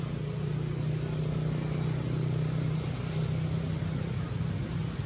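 A steady low mechanical drone over an even hiss, holding level without a break.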